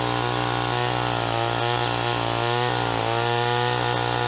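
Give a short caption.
Two-stroke engine of a Homelite Super XL Automatic chainsaw running at high revs as it cuts through a log, its carburettor high-speed needle just adjusted. The pitch dips and wavers under load.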